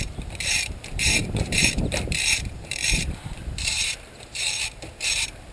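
Hand socket ratchet turning a bolt on an engine's timing components, its pawl clicking in short bursts about twice a second with each swing, over the knock and rub of hands and tools on the engine.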